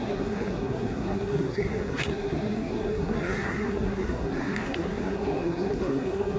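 Birds calling: a few short, harsh caws and some thin chirps, over a steady low hum. Two sharp clicks are heard, about a third and two-thirds of the way through.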